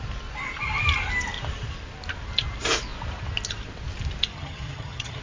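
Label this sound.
rooster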